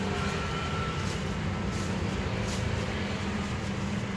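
Steady hum of road traffic, with a few faint light taps.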